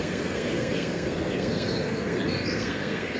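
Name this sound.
wind and sea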